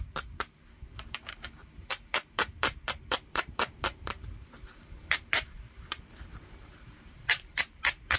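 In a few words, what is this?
stone abrading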